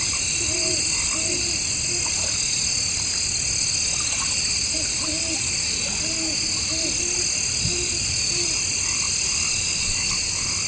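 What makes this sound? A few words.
frogs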